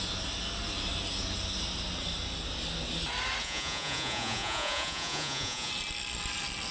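A power tool or piece of shop machinery running steadily and loudly, with a whine that wavers up and down from about three seconds in.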